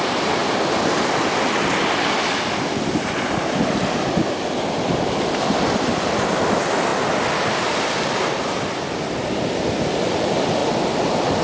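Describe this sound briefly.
Surf breaking and washing up the sand in a continuous rush that swells and eases as waves come in, with wind buffeting the microphone.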